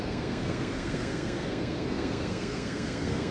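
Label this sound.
rushing water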